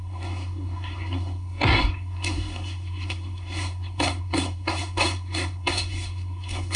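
A single sharp knock about one and a half seconds in, then a deck of tarot cards being shuffled overhand by hand: a run of short, irregular card slaps and flicks, a few a second. A low steady hum runs underneath.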